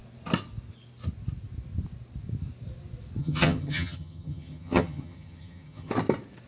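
A handful of separate knocks and clunks of metal being handled as the lowered manual transmission is shifted by hand. The strongest come in a short cluster a little over halfway through.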